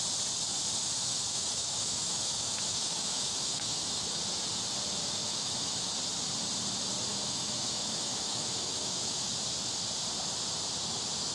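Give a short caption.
Steady high-pitched drone of a summer insect chorus, with a few faint clicks.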